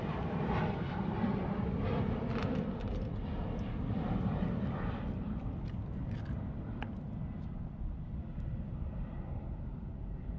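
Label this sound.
engine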